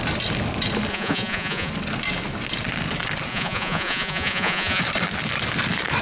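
Small wheels of a dog-drawn cart rolling and crackling over gritty tarmac under a heavy load (a washing machine and a seated man), with many irregular clicks and clinks from the cart and its chain traces.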